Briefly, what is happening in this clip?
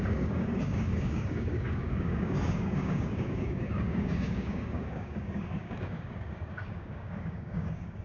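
Loaded trash cars of a freight train rolling past, wheels clacking and rumbling on the rails.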